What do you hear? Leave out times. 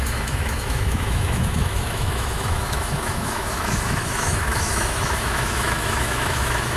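Steady low rumble of truck engines idling in a lorry park.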